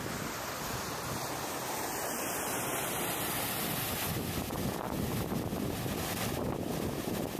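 Wind buffeting the microphone in a steady rush. From about halfway, an SUV drives through deep floodwater close by, its tyres throwing up splashes in uneven surges.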